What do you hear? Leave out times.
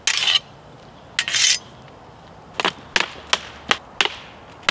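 Two practice swords struck together.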